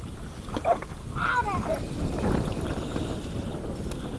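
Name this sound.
wind and waves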